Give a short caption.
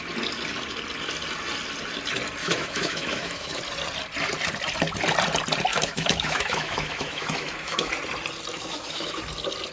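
Water pouring in a steady stream from a plastic gallon jug into a plastic bucket, splashing as the bucket fills.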